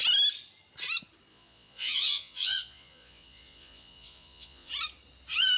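A bird calling loudly close by: about seven short chirping calls with sliding pitch, some in quick pairs, the last pair near the end. A steady high insect drone runs underneath.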